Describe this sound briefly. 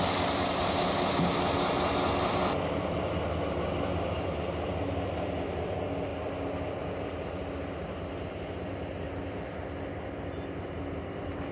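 Pesa Gama SU160 diesel locomotive running steadily at close range, a continuous engine hum.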